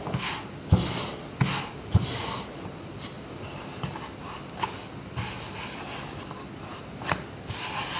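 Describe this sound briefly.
Wooden rolling pin rolling wheat tortilla dough on a floured wooden board.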